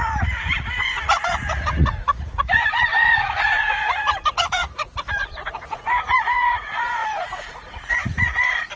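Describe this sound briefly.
Many roosters crowing over one another, with clucking between the crows.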